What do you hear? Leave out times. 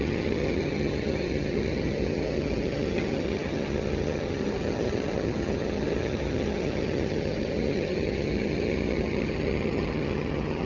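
JCB 3DX Super backhoe loader's diesel engine running steadily under work.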